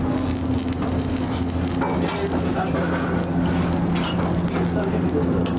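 Buns and patties sizzling on a flat steel griddle, with a metal spatula scraping and tapping on the steel as they are moved. A steady low hum runs underneath.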